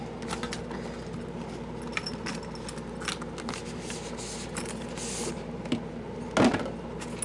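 Handling noise from unpacking a cardboard lens box: scattered light clicks and taps and a brief rustle, with one louder knock about six and a half seconds in, over a steady low background hum.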